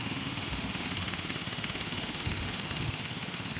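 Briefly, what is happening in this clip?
Steady outdoor ambience by a calm sea: an even wash of noise with a faint, low, steady hum under it.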